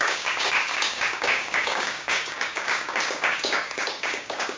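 Audience applauding: a dense, steady patter of many hands clapping, easing off slightly toward the end.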